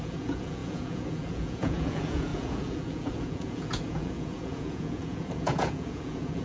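Jars and food packages knocking and clicking as they are set on pantry shelves, a handful of short knocks with a close double knock, the loudest, about five and a half seconds in, over a steady low hum.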